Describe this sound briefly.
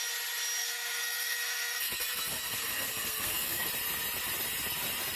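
Handheld angle grinder with a diamond blade cutting porcelain tile: a steady, loud grinding hiss over a thin whine.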